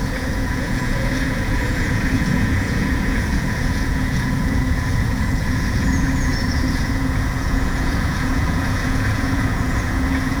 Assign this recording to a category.
Soundscapes > Nature